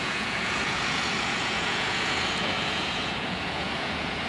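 Embraer Legacy 500 business jet on final approach, its twin Honeywell HTF7500E turbofans making a steady rushing jet noise.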